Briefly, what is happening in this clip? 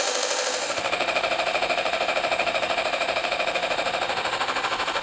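Peake No 6 'Hypnocycle' model steam engine running fast on steam from its boiler, its flywheel spinning, with a rapid, even beat.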